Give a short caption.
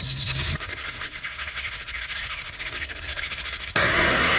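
Hand sanding of a small brass ring part with a blue abrasive: irregular scratchy rubbing strokes on metal.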